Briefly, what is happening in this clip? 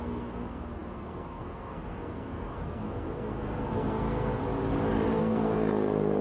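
Road traffic.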